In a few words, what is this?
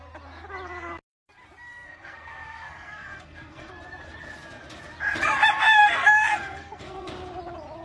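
chicken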